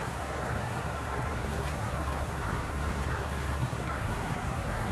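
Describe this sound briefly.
Airbus A320 jet on final approach heard from the ground: a low, steady engine rumble that slowly grows louder as the aircraft nears.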